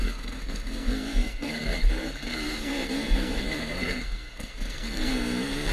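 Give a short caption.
KTM dirt bike engine revving up and down as it is ridden along a bumpy woods trail, heard close from the onboard camera, with a low rumble of wind and vibration on the microphone.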